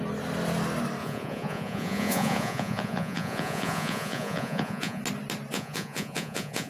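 Quick, even metal taps, about four or five a second, starting about two and a half seconds in: a new mechanical seal being tapped down into a Yamaha Jupiter MX water pump housing with a socket used as a drift.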